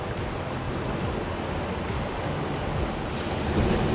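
Wind buffeting the microphone over the steady wash of ocean surf.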